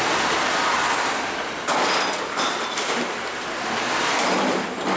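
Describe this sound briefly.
CNG Autocar ACX front-loader garbage truck with a New Way Mammoth body.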